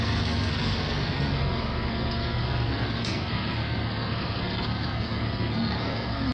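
Jeep engine running at low revs as it crawls along a muddy trail, heard from inside the cab as a steady low drone. The sound cuts out abruptly for an instant near the end.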